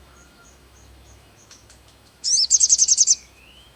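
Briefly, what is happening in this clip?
Male olive-backed sunbird singing.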